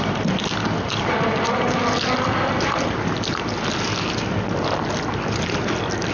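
Wet eating sounds of panta bhat, cooked rice soaked in water: squelching and sloshing, with many small sharp clicks.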